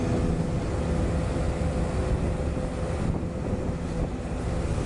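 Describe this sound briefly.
Huina 580 RC hydraulic excavator's pump running with a steady high whine over a lower hum, wavering slightly in pitch now and then as the boom and bucket are worked.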